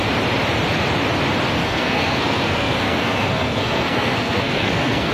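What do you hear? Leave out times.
Heavy rain pouring down in a thunderstorm with wind.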